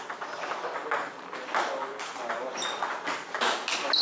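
Table tennis rally: the ball clicks sharply off the bats and table every half second to a second. Near the end comes a short, loud, high-pitched squeak, the loudest sound here, as a player lunges.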